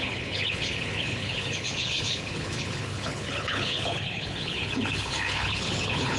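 Beef curry sizzling and crackling as its thick masala fries in the separated oil in an aluminium pot, with a silicone spatula stirring and scraping the pot a few times about three and a half to five and a half seconds in.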